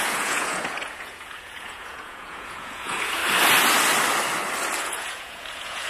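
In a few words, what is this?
waves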